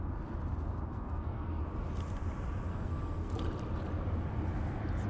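Steady low outdoor rumble with no distinct source, with a few faint clicks about two and three and a half seconds in.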